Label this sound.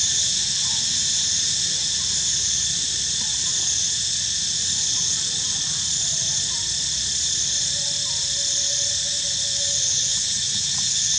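cicada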